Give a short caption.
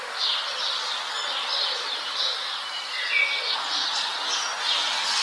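Small birds chirping and twittering.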